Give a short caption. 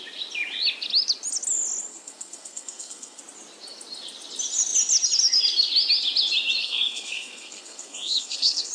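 Busy chorus of rainforest birds: many quick chirps and whistled, falling trills overlapping, rising and easing off in waves.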